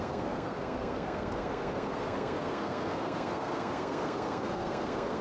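Flood-swollen New River rushing steadily over rapids, a constant churning water noise that can pass for a distant train.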